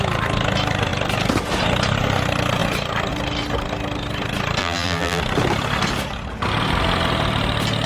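A tractor engine running steadily at idle, with two sharp knocks, one about a second in and one near the end.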